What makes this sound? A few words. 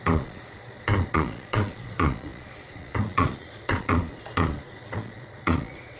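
spatula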